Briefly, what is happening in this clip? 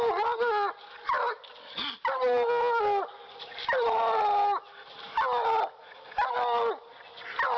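Bluetick coonhound baying at a raccoon, the tree bark of a coon dog: about a dozen loud bawls, each falling in pitch.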